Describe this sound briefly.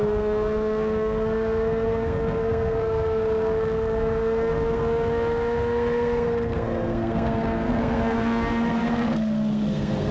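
A motorcycle engine running at road speed, with wind rushing over the microphone. The engine's pitch steps down a few times.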